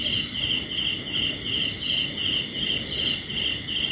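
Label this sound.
cricket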